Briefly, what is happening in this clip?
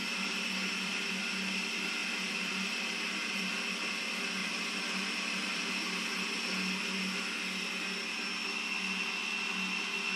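Kogan stand mixer's electric motor running steadily with a constant hum and whine.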